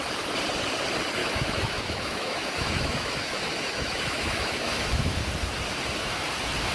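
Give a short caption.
Torrential rain and strong wind in a tropical storm: a steady, dense hiss of pouring rain, with gusts of wind rumbling on the microphone that swell and fade.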